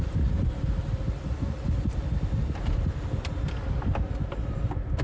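Car cabin noise as the car moves slowly and comes to a stop: a low, uneven rumble of engine and tyres, with a faint steady hum and a few light clicks.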